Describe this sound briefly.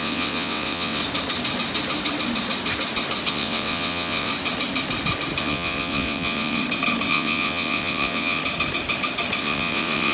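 Maxitrak 1-inch-scale Burrell live-steam traction engine running on the stand.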